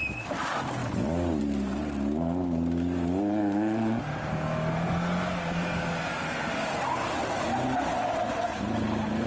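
Rally cars taking a tight hairpin. A Volkswagen Golf Mk1's four-cylinder engine is revved up and down through the bend. Then, after an abrupt change about three and a half seconds in, a second rally car's engine runs more steadily with tyres skidding on the loose surface, its revs climbing near the end.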